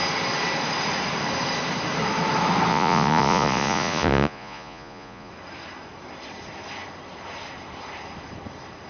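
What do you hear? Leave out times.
Jet aircraft engines running on an aircraft carrier's flight deck.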